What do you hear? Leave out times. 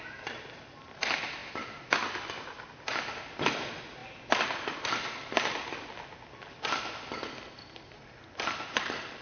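Badminton rackets striking a shuttlecock in a doubles rally.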